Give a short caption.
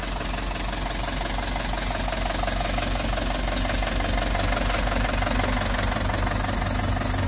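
Fiat Ducato's 2.5-litre four-cylinder turbodiesel engine idling steadily.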